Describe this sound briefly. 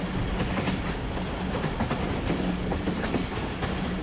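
Passenger train running, heard from on board. The coaches' wheels rumble steadily on the rails with many small clicks and a low hum throughout.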